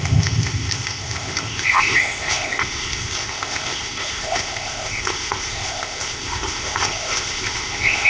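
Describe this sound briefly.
An egret's bill clicking and pecking.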